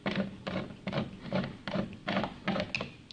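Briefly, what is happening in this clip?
Screwdriver driving the fixing screws of a USB double wall socket faceplate into its plastic back box: a run of small, irregular clicks and scrapes of metal on screw and plastic.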